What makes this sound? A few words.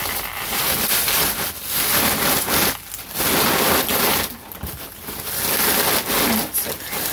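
bubble wrap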